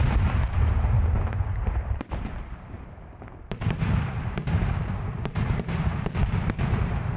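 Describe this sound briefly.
Daytime fireworks display: dense, rapid volleys of sharp aerial bangs over a deep rumble.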